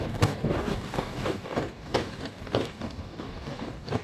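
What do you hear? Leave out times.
Footsteps crunching through dry leaf litter and twigs, a run of irregular crackles and snaps.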